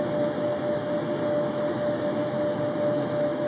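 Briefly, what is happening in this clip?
Steady cabin noise of an Embraer Phenom 100 twin-turbofan light jet in flight.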